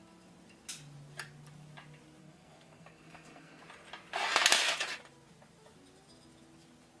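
Steel buggy seat irons handled on a steel worktable: a few light metal clinks, then a little past the middle about a second of louder metal-on-metal scraping and clatter as the irons are laid out on the tabletop.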